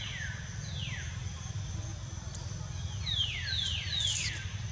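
A series of high whistled animal calls, each sliding down in pitch: one at the start, another about a second in, then four in quick succession in the second half. A steady low rumble runs underneath.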